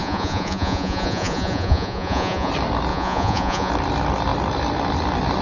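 Steady low rumble of road traffic, swelling in the second half as a vehicle passes, with a few faint clicks.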